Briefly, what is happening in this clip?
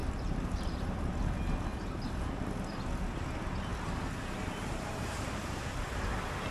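Steady low rumble of wind on the microphone of a moving bicycle, mixed with passing road traffic.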